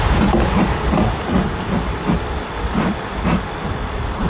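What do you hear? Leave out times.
Wooden beehive parts being handled and set in place: knocks and clatter of the screened inner cover and telescoping lid against the wooden hive boxes.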